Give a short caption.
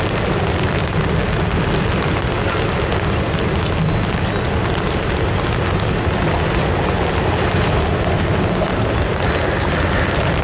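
Double-stack intermodal freight train rolling very slowly across a steel girder bridge overhead: a steady low rumbling noise with scattered sharp clicks.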